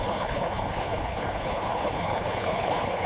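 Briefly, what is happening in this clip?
Shantui crawler bulldozer's diesel engine running steadily under load as the machine pushes a pile of stone and soil with its blade.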